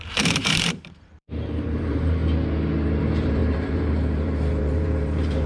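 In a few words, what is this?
impact driver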